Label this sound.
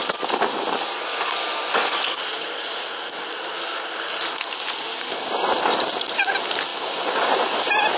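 spray can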